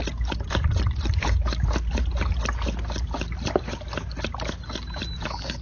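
Water pouring from a plastic jerry can's flexible spout into the water standing in a PVC pipe ring, a dense irregular patter of small splashes, as the ring is kept topped up during an infiltration test on porous asphalt.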